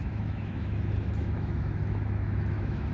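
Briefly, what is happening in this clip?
Steady low outdoor rumble.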